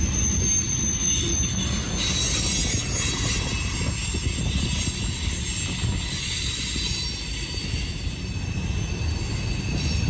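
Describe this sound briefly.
Freight train cars rolling past over a steady low rumble, their wheels squealing in several high, thin tones as they take a tight curve.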